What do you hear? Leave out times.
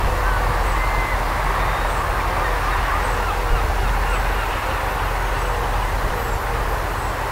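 Distant Class 35 Hymek diesel-hydraulic locomotive's Maybach V16 engine running steadily as it pulls slowly away.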